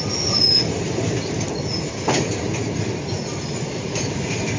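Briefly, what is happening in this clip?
BOXN freight wagons rolling past close by: a steady rumble of steel wheels on rail, with brief high wheel squeals coming and going.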